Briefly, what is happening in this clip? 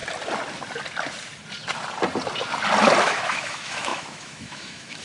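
Water sloshing and dripping around a small paddled boat as a fishing line is hauled up through water hyacinth, with scattered light knocks.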